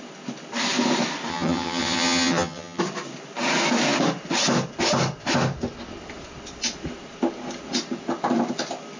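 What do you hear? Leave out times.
Cordless drill/driver running in the bilge, fixing a seawater feeder pump in place.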